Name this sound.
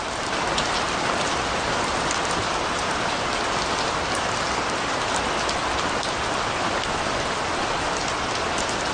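rain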